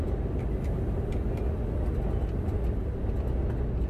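Semi truck cruising at highway speed, heard from inside the cab: a steady, loud, low rumble of engine and road noise.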